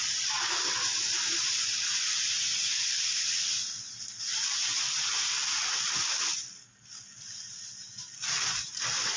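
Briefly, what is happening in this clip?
Semolina (suji) pouring from a plastic bag into a steel vessel.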